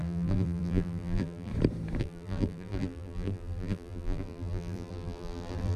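Footsteps on cobblestone paving, with irregular sharp ticks and wind on the microphone. Under them a car engine runs with a steady low hum that fades about halfway through.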